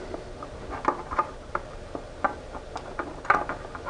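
A scatter of faint, light clicks and rustles from hands handling wires and pulling apart insulated crimp spade connectors.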